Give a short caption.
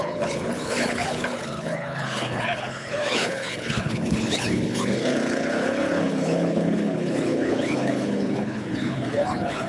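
Radio-controlled monster truck running on gravel.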